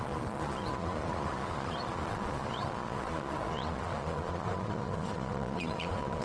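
Outdoor riverbank ambience: a steady low rumble and a faint steady tone, with a small bird's short rising chirp repeated about once a second. A few light clicks come near the end.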